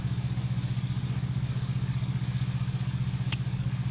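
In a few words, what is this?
vehicle engine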